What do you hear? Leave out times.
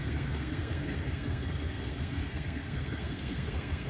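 Freight train cars rolling past on the rails: a steady, continuous rumble.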